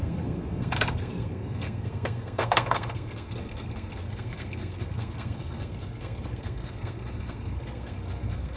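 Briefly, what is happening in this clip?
A few short squirts of degreaser from a small bottle onto a quad's plastic skid plate, over a steady low mechanical rumble.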